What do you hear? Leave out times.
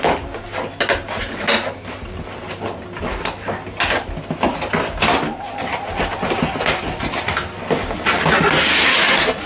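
Cardboard box and packing materials being handled: scattered knocks, taps and rustles.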